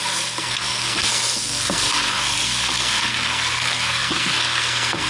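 Goat meat sizzling as it fries in a pot, with scattered short clicks and scrapes of a utensil stirring it.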